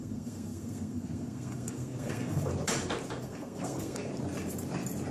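Wheeled metal tray rack rolling over a hard floor: a steady low rumble from the casters with constant rattling of the metal frame, and a sharper clatter about three seconds in.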